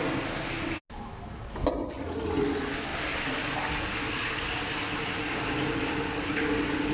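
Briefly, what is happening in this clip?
Toilet flushing: loud, steady rushing water.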